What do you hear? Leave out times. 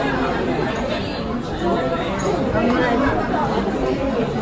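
Steady chatter of many overlapping voices: diners talking in a busy restaurant dining room.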